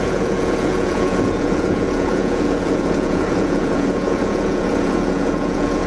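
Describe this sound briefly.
Vehicle engine running steadily under way, heard from inside the vehicle.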